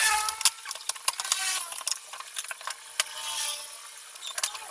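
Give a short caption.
Cordless electric screwdriver driving screws into a plastic car AC evaporator housing in several short runs, its motor whine sliding down in pitch as a screw tightens. Between runs, screws and small metal parts clink.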